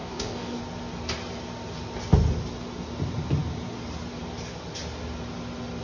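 A hollow interior closet door is pushed shut with one loud thump about two and a half seconds in. A few softer knocks of the door and handling follow, with a couple of light clicks before it. A steady low hum runs underneath.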